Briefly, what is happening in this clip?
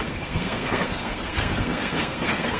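Hunslet Austerity 0-6-0 saddle tank steam locomotive moving slowly.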